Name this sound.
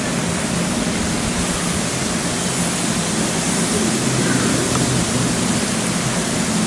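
ambient noise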